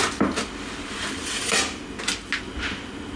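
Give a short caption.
Metal knife blade cutting a slice from a set cheesecake and its biscuit base, with a handful of sharp knocks and scrapes as the blade meets the countertop.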